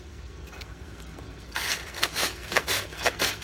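Half an onion being slid over a handheld mandoline slicer's blade, slicing it thin. Quiet for the first second or so, then from about two seconds in a quick run of slicing strokes, about four a second.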